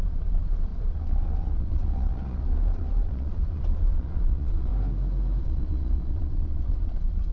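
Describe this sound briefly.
Semi truck driving at road speed: a steady low engine drone with road noise.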